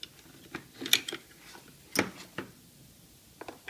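Hard plastic-and-metal clicks and clacks as a car seat's LATCH connector is handled and pulled out of its storage spot on the seat base. There is a loud clack about a second in and another just after two seconds, then a few quick clicks near the end.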